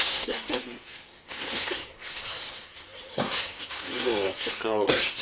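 Single-layer cycling windbreaker fabric rustling as it is handled, in a few short spells, with a sharp click about two thirds of the way in. A man's voice talks briefly near the end.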